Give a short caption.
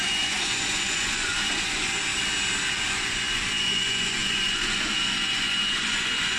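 Xiaomi Mijia 1C robot vacuum running as it cleans: a steady whir of its suction fan and brushes, with a thin high whine over it.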